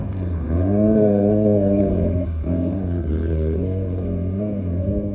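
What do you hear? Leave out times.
Maruti Suzuki Gypsy engine revving hard on a dirt track, its pitch climbing through each gear and dropping sharply at the gear changes.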